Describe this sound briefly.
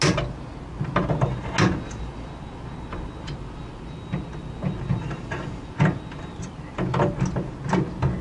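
Small sharp cutters snipping the tops off the clips that hold a PC motherboard in its metal case.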